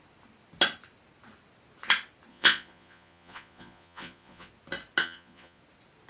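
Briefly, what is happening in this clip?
A metal spoon clinking and tapping against a dish and a plastic yogurt cup while spooning out yogurt. The clinks are single and irregular.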